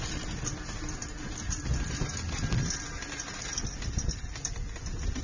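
Wind and handling noise rumbling on a hand-held phone's microphone while walking, with scattered light clicks.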